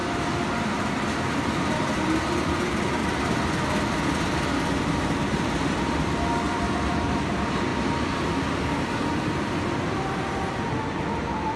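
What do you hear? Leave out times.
A diesel-electric passenger train arriving: the locomotive and its stainless-steel coaches roll slowly past a station platform with a steady, loud running noise of engine and wheels.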